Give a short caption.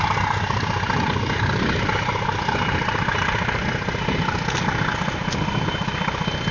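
Diesel locomotive engine running as the Y-class locomotive hauls its train past.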